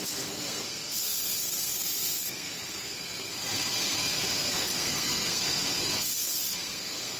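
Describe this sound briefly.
Holztek six-sided CNC drilling machine drilling a wood panel at high speed.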